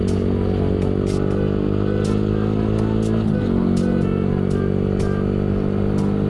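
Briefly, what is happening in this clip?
Yamaha R15 V3's 155 cc single-cylinder engine pulling under throttle, its pitch rising steadily.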